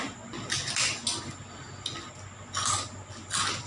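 Balut eggshells being cracked and peeled by hand: a series of small, irregular sharp crackles, the loudest about a second in.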